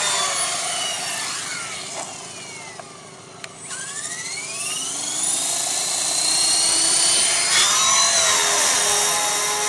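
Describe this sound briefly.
Blade 450X electric RC helicopter in aerobatic flight: its brushless motor and rotor blades whine and whoosh, the pitch gliding up and down as it swoops and passes.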